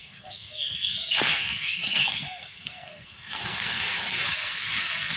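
One sharp chop of an oil palm harvesting tool about one and a half seconds in, with short bird chirps around it, then a steady rustle of palm fronds from a little past halfway.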